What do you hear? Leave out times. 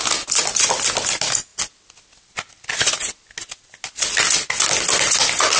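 A deck of oracle cards being shuffled by hand: rapid flurries of cards clicking and slapping together.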